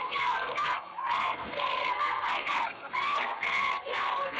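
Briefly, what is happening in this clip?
A large crowd of children shouting and chanting together, loud and sustained, with short breaks between phrases.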